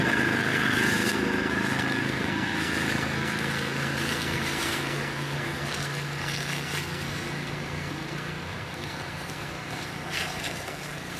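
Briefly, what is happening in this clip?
A motor engine running with a steady hum that slowly fades.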